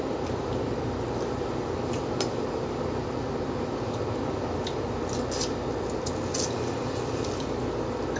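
Eating sounds: a few scattered small clicks and crackles as food is picked apart by hand, over a steady low background hum.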